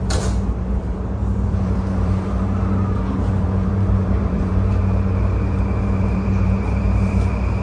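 Sliding passenger doors of an E235 series electric train car shutting with a knock, then a short hiss about half a second in. The car's steady low hum follows, with a faint steady high tone coming in about halfway through.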